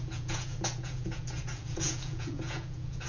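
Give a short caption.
Marker pen writing on paper: a run of short scratchy strokes as letters and a fraction line are drawn, over a low steady hum.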